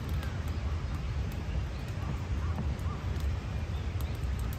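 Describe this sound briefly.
Outdoor ambience: a steady low rumble with faint bird chirps now and then, and a few light clicks.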